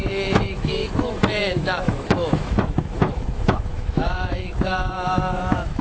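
Singing voices, with held, wavering notes, over a low wind rumble on the microphone and scattered sharp knocks.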